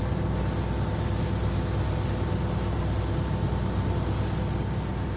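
Lobster boat's engine running steadily, a low even rumble.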